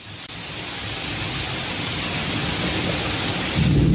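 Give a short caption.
Steady rain fading in from silence.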